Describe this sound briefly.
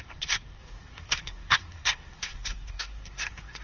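Lego bricks being pulled apart by hand as a built garbage truck model is dismantled, with many irregular sharp clicks as pieces snap off and drop into a plastic tub.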